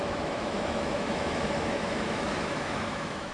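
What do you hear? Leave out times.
A steady rushing noise.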